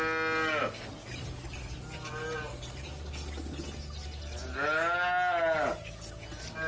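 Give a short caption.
Young dairy calves mooing.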